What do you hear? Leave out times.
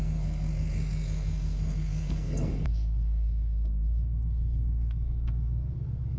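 Pickup truck engine and road noise while driving: a steady low drone.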